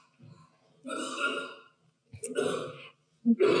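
A woman's breathy laughter close to the microphone: two short laughs, then a third near the end that runs into speech.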